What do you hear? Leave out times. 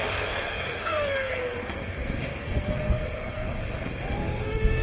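Electric radio-controlled rigger race boat running at speed on the water.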